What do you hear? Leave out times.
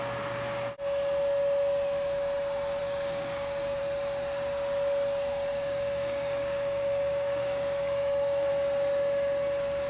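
HVLP turbine paint sprayer running steadily while spraying Plasti Dip, a constant whine over the hiss of air.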